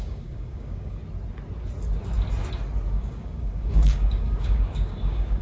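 Strong wind gusting: a deep rumble that swells and eases, loudest about three and a half seconds in.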